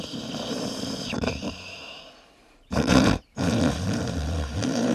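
People making exaggerated pretend snores, a few long rough breaths with short breaks between them.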